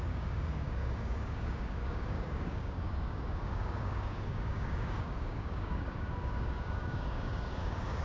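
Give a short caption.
Steady road and traffic noise while driving on a motorway: low engine and tyre rumble, swelling slightly now and then as other vehicles pass.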